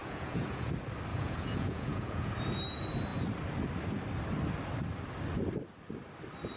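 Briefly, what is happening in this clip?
Road traffic.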